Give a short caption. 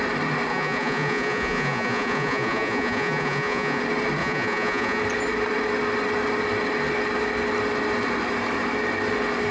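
Metal lathe running at a steady speed: an even motor hum with a few held tones, as a spinning chuck-held part is polished by hand with an abrasive pad.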